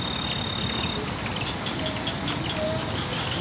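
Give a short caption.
A night-singing insect calling.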